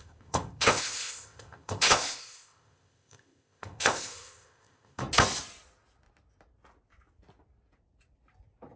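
Pneumatic nailer firing four nails into sawbuck timbers, each shot a sharp bang that trails off over about half a second, spaced one to two seconds apart.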